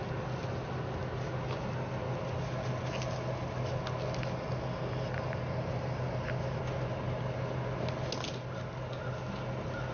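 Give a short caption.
Weimaraner puppies' paws rustling and crackling over wood-chip mulch, with scattered small clicks over a steady low hum and a few faint short chirps.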